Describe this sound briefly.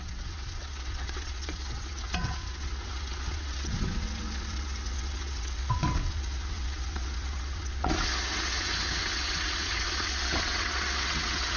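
Chopped leafy greens stir-frying in a hot pan.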